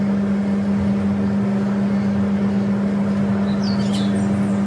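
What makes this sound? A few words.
hum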